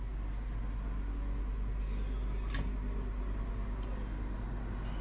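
Steady low rumble with a hiss over it, unchanging throughout, and one faint click about three seconds in.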